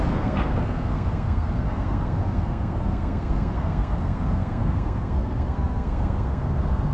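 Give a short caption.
Steady street traffic noise.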